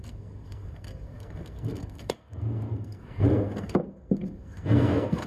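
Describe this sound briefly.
A few sharp clicks and knocks with some scraping, from hands working on decorative parts of a festival float.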